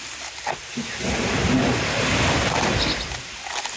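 Plastic wrapping on a new spool of nylon trimmer line rustling and crinkling as gloved hands handle it and pull the line's end free, with a sharp click a little under a second in and a lighter one near the end of the rustling.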